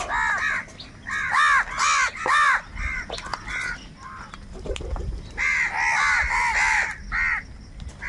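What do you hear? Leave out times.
A flock of house crows cawing, many harsh caws overlapping in busy bursts with short lulls between.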